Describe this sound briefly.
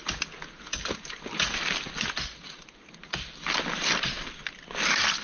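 Irregular crunching and rustling of leaves and plant stems, with scattered sharp snaps and crackles.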